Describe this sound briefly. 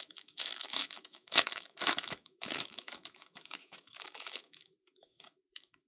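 Foil wrapper of a trading-card pack being torn open and crinkled by hand.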